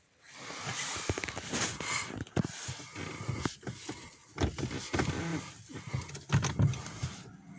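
Rustling with irregular clicks and knocks inside the cabin of a parked Mercedes-Benz W202, engine not running, as the ignition is switched on.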